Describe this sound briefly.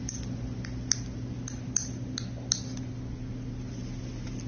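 Small plastic and metal remote-control key fobs: sharp button clicks, including a quick run of about eight clicks, as the buttons are pressed to program a copy remote from an original gate remote. Between them come a few longer rustling handling noises as the fobs are shifted and picked up.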